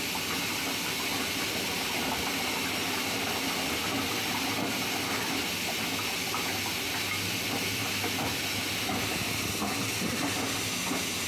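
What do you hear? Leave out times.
Miele W Classic front-loading washing machine drum tumbling wet laundry, a steady hiss of water with small scattered knocks and sloshes.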